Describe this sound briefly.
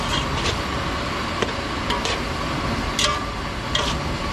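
Busy eatery ambience.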